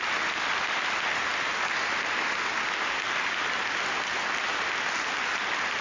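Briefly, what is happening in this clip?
Large audience applauding, a steady sustained clapping that does not let up.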